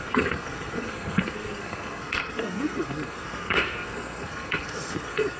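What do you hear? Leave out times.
A series of sharp clicks and snaps at irregular intervals, about eight in all.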